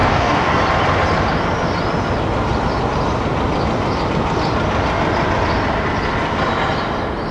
lisbon, travessa do salitre - lisboa plaza hotel, terrace
terrace of the lisboa plaza hotel. lisbon is full of constructuon sets.
Lisbon, Portugal, 1 July